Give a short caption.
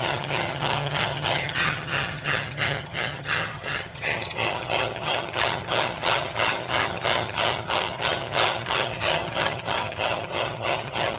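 Jeweller's blowtorch flame hissing with a fast, regular pulse as it heats silver chain for repair.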